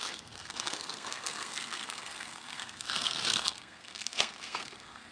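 Plastic bag of peas crinkling as it is handled and the peas are tipped out into a skillet, with a louder burst of crinkling about three seconds in and a sharp click just after.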